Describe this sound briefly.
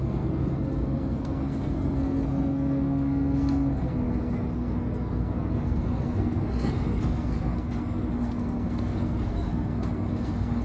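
City bus heard from inside the passenger cabin while driving: a steady engine and drivetrain hum over road and tyre noise.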